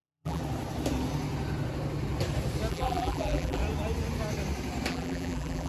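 Steady street traffic noise with a heavy low rumble, cutting in abruptly after a brief silence, with a few sharp clicks and faint voices about halfway through.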